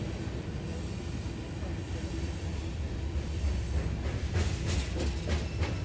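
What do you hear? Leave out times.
Freight cars rolling past close by: a steady low rumble of wheels on rail with scattered clicks of wheels over rail joints.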